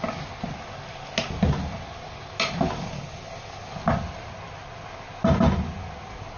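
A spoon stirring fried vegetables and peas in a stainless steel pot, knocking sharply against the pot about nine times, some knocks in quick pairs, over a faint sizzle of the frying vegetables.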